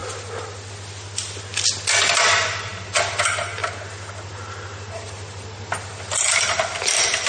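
Socket ratchet wrench clicking in short bursts as a motorcycle exhaust mounting bolt is turned, with a longer run of clicks from about six seconds in.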